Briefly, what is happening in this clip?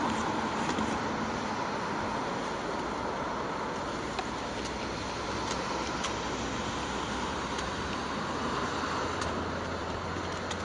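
Sharp clacks of drill rifles being slapped and handled now and then during a silent rifle drill routine, heard over a steady background roar.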